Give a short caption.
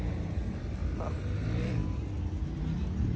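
Lifted off-road pickup truck's engine running under throttle, its pitch rising and falling, as the high-centred truck is driven to crawl off the rocks.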